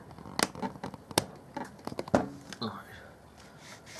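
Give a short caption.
Handling noise.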